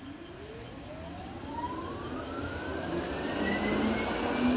Sound effects > Vehicles
The sound of a tram passing. Recorded in Tampere on iPhone 13 with the Voice Memos app. The purpose of recording was to gather data from vehicles passing by for a binary sound classifier.
tram, Tampere, field-recording